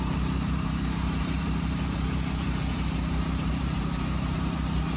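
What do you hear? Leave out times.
An engine running steadily, a constant low drone.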